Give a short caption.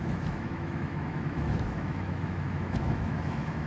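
Steady engine hum and tyre rumble heard from inside a moving car, picked up by a dashcam.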